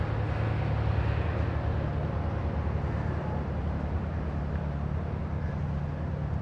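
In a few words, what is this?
engine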